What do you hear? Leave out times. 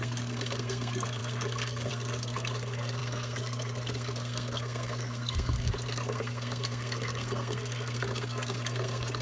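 Steady running, trickling water of a fish pond over a steady low hum.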